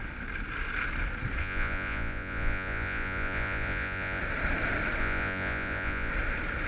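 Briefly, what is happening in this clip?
Skis sliding over groomed snow, a steady hiss, with low wind rumble on the microphone.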